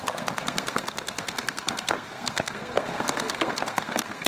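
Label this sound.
paintball marker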